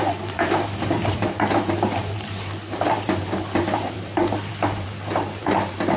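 Wooden spatula stirring raw mango slices and onion frying in oil in a non-stick kadhai: irregular scrapes and light knocks against the pan, roughly one or two a second, over a soft sizzle.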